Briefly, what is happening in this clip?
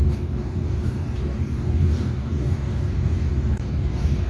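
Cabin noise inside a Taiwan Railways EMU3000 electric multiple unit.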